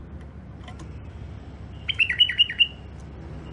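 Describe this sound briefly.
White-eared bulbul singing.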